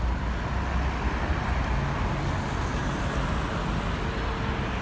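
Steady city street traffic noise: passing cars and engines make a continuous low rumble.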